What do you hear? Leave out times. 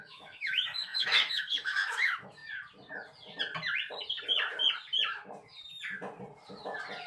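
A small flock of cockatiels chirping and calling without a break.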